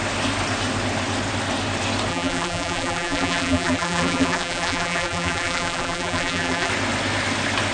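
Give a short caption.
Daikon radish steak slices sizzling steadily in a frying pan, with a few sharp clicks as chopsticks turn the slices against the pan.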